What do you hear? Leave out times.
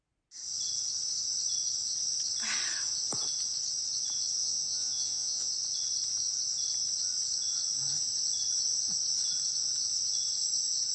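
Dense night chorus of crickets and other insects, a steady high shrill.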